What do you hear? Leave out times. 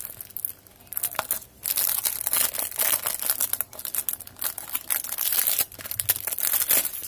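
Clear plastic packaging crinkling and tearing as it is pulled off a sticker sheet, in irregular bursts.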